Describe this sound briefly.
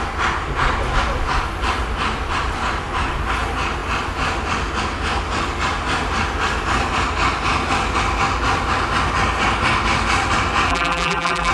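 Wood-burning Finnish Tk3 'Pikku-Jumbo' steam locomotive approaching with a train, its exhaust chuffing in a rapid, steady rhythm that slowly grows louder as it draws near.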